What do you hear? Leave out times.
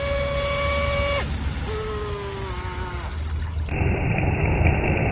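RC mono hull boat's brushless electric motor whining at a steady high pitch under throttle.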